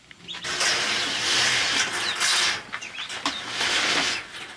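Wire mesh panel scraping and rattling as it is slid over the top of a galvanized metal stock-tank brooder: a long stretch of scraping, then a few shorter rattles near the end.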